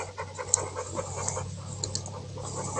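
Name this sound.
dog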